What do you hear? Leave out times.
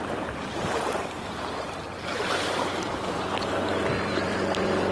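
Motorboat engine running steadily out on the water.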